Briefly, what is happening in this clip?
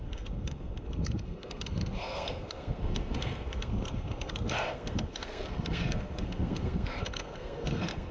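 Steady wind rumble on the microphone and tyre-on-road noise from a road bicycle being ridden, with scattered light ticks.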